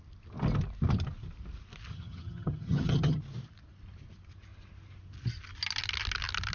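Heavy thuds of a brick being set down on a sheet-covered table, a few times in the first half. Near the end comes a fast, dense metallic rattle: an aerosol spray-paint can being shaken, its mixing ball rattling inside.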